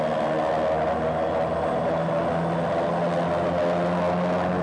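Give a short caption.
Helicopter turbine engines spooling up on the ground before take-off: a whine rising steadily in pitch as the rotor gathers speed.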